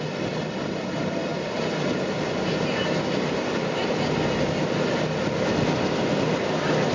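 Excursion boat's engine running steadily under way, a continuous mechanical drone with faint steady tones that slowly grows louder.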